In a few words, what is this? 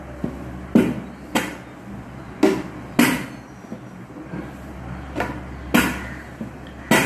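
rolling pin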